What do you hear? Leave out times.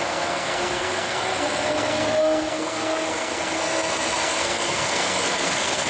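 2016 Volvo XC90's 2.0 L supercharged and turbocharged four-cylinder idling, under a steady hiss of outdoor noise.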